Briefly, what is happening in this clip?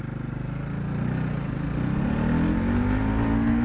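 Bajaj Pulsar 200 NS single-cylinder motorcycle engine pulling under throttle, heard from the rider's seat.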